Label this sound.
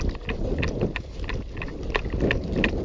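footsteps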